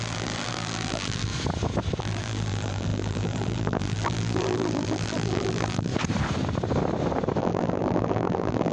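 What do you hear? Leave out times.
A car driving along a road, heard from inside.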